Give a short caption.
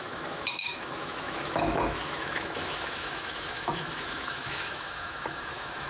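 A spatula stirring chicken in a thick yogurt-tomato gravy in a non-stick frying pan, knocking and scraping against the pan over a steady low sizzle from the simmering gravy.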